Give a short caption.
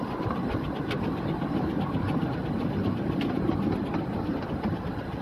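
15-inch-gauge steam locomotive running along the line, heard from on board: a steady running noise with wheels clicking over the rail joints.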